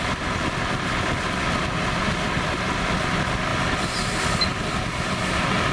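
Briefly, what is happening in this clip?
Patton HF-50 electric heater's fan running steadily: air rushing through its deeply pitched blades over a low motor hum.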